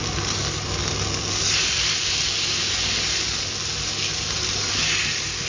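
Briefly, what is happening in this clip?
Salmon fillets sizzling in oil in a non-stick frying pan: a steady frying hiss, with a few light knocks of a spatula against the pan as the fillets are turned. A steady low hum runs underneath.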